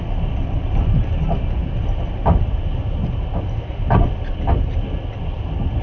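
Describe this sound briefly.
Passenger train running along the track, heard from inside the carriage.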